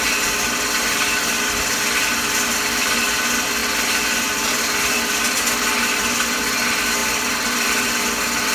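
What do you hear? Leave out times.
Film projector running.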